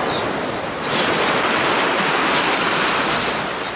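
Ocean surf washing onto a beach. One wave swells up about a second in and slowly fades toward the end, with faint bird chirps above it.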